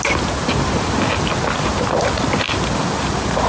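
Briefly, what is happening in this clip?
A person biting into a juicy Cara Cara orange wedge.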